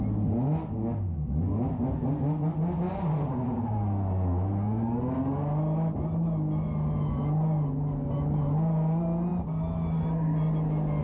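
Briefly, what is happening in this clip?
Drift car's engine at full effort on track.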